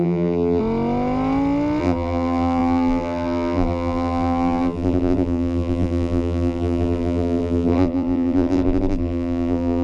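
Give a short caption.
A motor vehicle engine revving, its pitch climbing and falling over and over with sudden jumps.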